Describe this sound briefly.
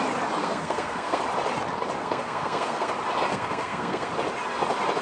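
Express passenger coaches rushing past at speed, with a fast clickety-clack of wheels over rail joints. The sound cuts out.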